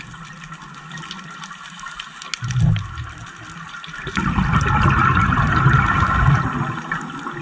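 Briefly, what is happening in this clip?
Scuba regulator breathing recorded underwater: recurring bubbling surges of exhaled air.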